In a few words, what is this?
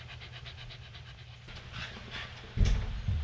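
dog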